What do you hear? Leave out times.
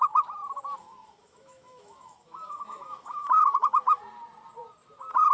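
Zebra dove (perkutut) singing.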